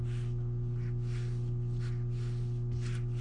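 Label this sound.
clay rolling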